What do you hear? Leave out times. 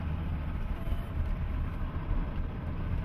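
Steady cabin noise of a car driving at highway speed: engine and tyre rumble.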